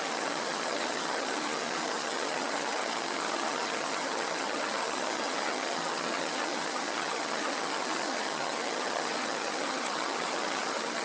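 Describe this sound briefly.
Kirowa Woda, a Tatra mountain stream, rushing over rocks in small rapids: a steady, even rush of water with no breaks.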